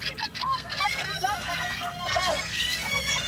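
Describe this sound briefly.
A flock of gulls calling as they mob people for food.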